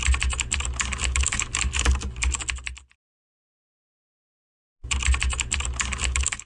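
Rapid typing on keys in two bursts: about three seconds of fast clicking, a two-second gap, then a shorter burst of about a second and a half, with a low hum under the clicks.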